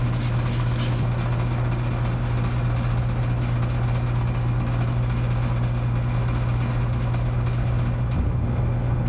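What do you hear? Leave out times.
Steady, loud low hum of nearby running machinery.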